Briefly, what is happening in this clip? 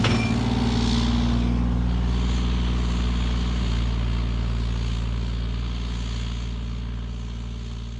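Kubota U35-4 mini excavator's diesel engine running steadily while it digs in rock.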